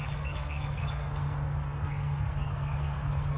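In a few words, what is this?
animal call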